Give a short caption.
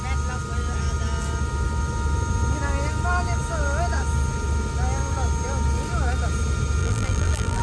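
Helicopter's turbine engine and rotor running, heard from inside the cabin.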